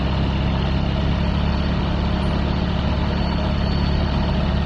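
Zenith CH 701's ZD C100 engine, a flat-four Rotax 912ULS clone, idling steadily on the ground with the propeller turning over.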